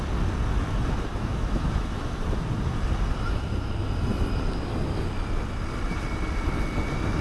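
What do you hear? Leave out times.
Royal Enfield Continental GT 650's 648 cc parallel-twin engine running while riding, mixed with heavy wind rush on the microphone.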